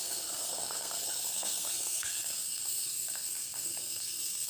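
Food cooking on the stove: a steady hiss with scattered faint crackles and pops of something sizzling or bubbling in a pan.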